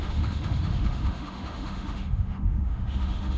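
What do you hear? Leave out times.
Buzz of the small electric motor and gearbox of an RC flapping-wing ornithopter (the 'Condor' model) in flight, a fast-repeating mechanical buzz over a steady low rumble.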